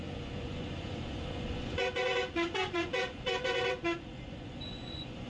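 Bus air horn sounding a quick run of about ten short blasts in changing pitches about two seconds in, over the steady drone of the bus engine and road noise heard from the driver's cabin.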